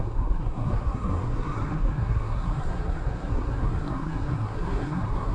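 Motorcycle cruising at a steady speed, its engine running evenly under a dense low rumble of wind buffeting the helmet-mounted microphone.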